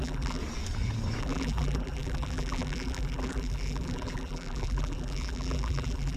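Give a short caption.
Mountain bike riding over a trail.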